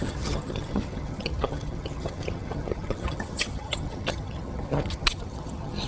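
Close-miked chewing and biting of a soft Chinese steamed bun: scattered wet mouth clicks and smacks at an irregular pace, over a steady low hum.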